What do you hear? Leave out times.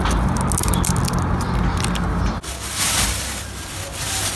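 Kitchen tap running into a stainless steel sink, with hands rinsing under the stream.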